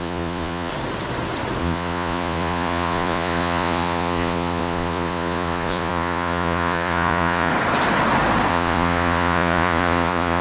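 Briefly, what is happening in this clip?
City street traffic: a steady rush of cars passing on the road, swelling and fading as vehicles go by, with a few light clicks.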